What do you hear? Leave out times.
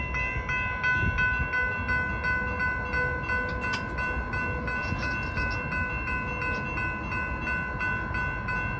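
Railroad grade-crossing warning bell ringing steadily without a break, a bright high ringing that stays at the same pitch throughout.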